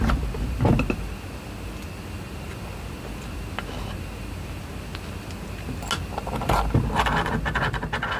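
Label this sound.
handling noise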